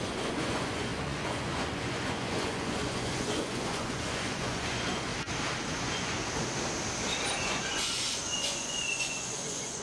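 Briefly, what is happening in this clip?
R42 subway train running into an elevated station on steel structure.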